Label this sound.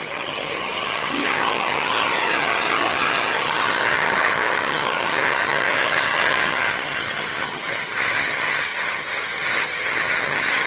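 welding torch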